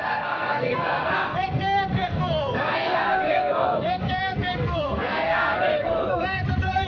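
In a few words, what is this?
crowd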